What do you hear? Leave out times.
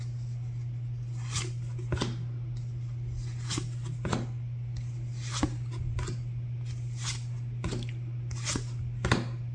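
Trading cards being flipped through one at a time in the hands, each card sliding across the stack with a short soft swish, about ten of them spread across the stretch. A steady low hum runs underneath.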